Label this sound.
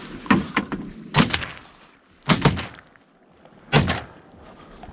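shotgun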